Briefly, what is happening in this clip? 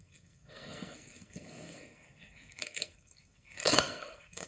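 Cats chewing and crunching food in a rapid, irregular series of small crunches.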